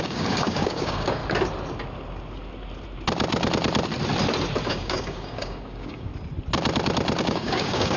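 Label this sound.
machine gun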